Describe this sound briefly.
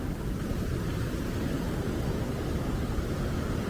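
Heavy storm surf breaking and washing up the beach in a steady roar of water, with wind rumbling on the microphone.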